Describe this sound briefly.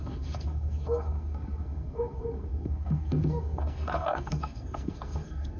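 Handling noise from a scooter charger's cable and plug being picked up and moved over a doormat.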